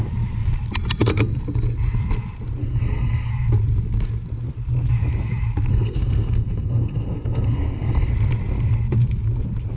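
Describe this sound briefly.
Mountain bike rolling fast over leaf-covered dirt singletrack, heard through a handlebar-mounted camera: a heavy, steady low rumble of wind buffeting the microphone, with the rattle and crunch of the tyres on the trail and a few sharp knocks from bumps.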